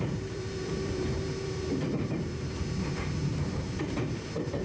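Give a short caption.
Nagano Electric Railway 1000 series 'Yukemuri' limited express train running, heard inside the carriage.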